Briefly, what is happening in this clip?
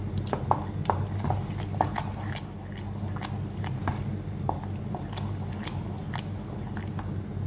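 Wooden spoon stirring thick, sticky risotto in a steel pot while butter is worked in to finish it: soft wet squelching with scattered small clicks of the spoon against the pot, over a steady low hum.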